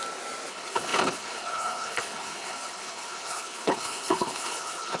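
Three-cylinder Toyota VVT-i engine block being turned over by hand on a board: a few separate hard knocks and clunks of the metal block shifting and setting down, roughly a second apart. A faint steady high hum runs underneath.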